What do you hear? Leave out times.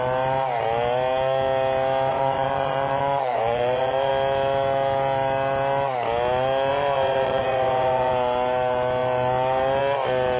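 Stihl 070 two-stroke chainsaw at full throttle, ripping a log lengthwise into boards.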